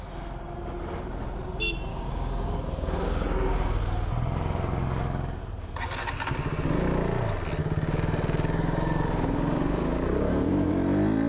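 Sport motorcycle's engine pulling away and accelerating, its pitch rising and falling repeatedly as it goes through the gears.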